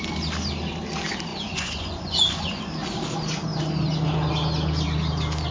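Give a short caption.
Free-roaming domestic chickens clucking.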